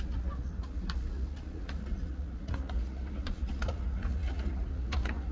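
Footsteps climbing a staircase: light, irregular clicks over a steady low rumble.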